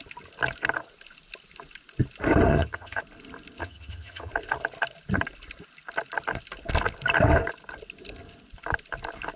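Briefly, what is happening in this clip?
Muffled underwater sound heard through the camera housing.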